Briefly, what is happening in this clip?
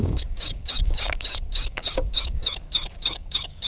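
An eagle calling close by.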